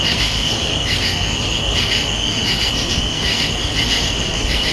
Soundscapes > Urban
AMBSubn-Summer Hot Summer Night in Backyard, cicadas, crickets, midnight QCF Cincinnati Ohio Sony D100
Hot summer night in the neighborhood - cicadas, crickets, dogs, passing traffic, AC fan hum. Midnight, late July, Cincinnati, Ohio
neighborhood, summer